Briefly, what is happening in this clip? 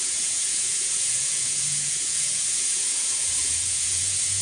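Gravity-feed airbrush spraying paint.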